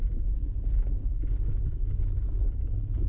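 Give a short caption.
4x4 truck's engine and drivetrain running with a steady low rumble as it crawls over a rough, frozen dirt trail, with light rattles mixed in.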